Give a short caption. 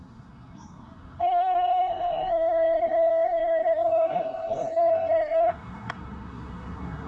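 Two-tone dispatch paging tones over a fire-department radio scanner.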